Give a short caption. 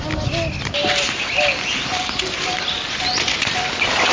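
Footsteps on grass, faint scattered soft steps.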